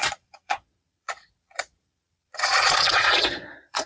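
Handling noise from pennies being picked up and moved by gloved hands on a wooden table: four light clicks about half a second apart, then about a second of rustling, and one more click at the end.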